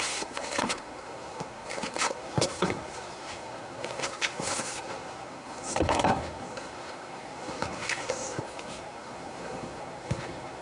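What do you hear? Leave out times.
Small boxes being handled and set down on a table: scattered irregular taps and knocks.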